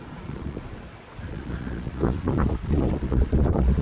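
Wind buffeting the microphone: a soft hiss at first, then louder low gusts from about one and a half seconds in, the strongest just before the end.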